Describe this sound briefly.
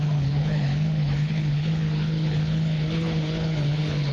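Pickup truck's engine held at high revs under full load as it drags a weight-transfer pulling sled.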